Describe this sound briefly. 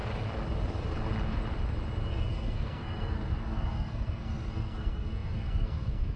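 AgustaWestland AW159 Wildcat helicopters running on the ground, rotors turning. Their twin turboshaft engines whine with several steady high tones over a heavy low rotor rumble.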